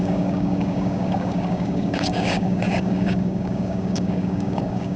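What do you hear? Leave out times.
A steady, even engine hum throughout.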